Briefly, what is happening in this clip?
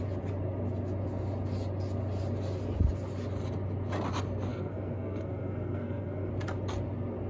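Sheets of drawing paper and card being handled and shuffled: brief paper rustles and light taps.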